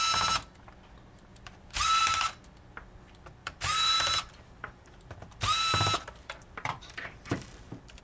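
Electric screwdriver run in four short bursts about two seconds apart, each starting with a brief rising whine, as it backs out the four screws that hold a laptop keyboard in. A few light clicks follow near the end.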